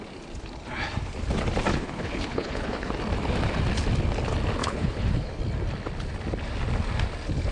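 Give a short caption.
Wind buffeting the microphone of a camera on a mountain bike riding downhill, over the rumble of tyres on a rough trail and frequent rattling knocks from the bike.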